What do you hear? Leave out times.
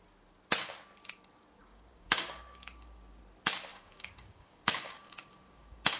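Smith & Wesson 586 CO2 air pistol firing single action.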